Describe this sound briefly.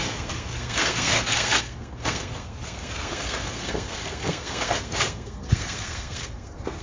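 Aluminium foil being unwrapped and crumpled by hand: an irregular run of crinkles and crackles.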